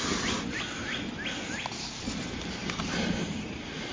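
A songbird calling in a rapid series of short rising notes, about three a second, stopping about two seconds in, over a steady low rumble.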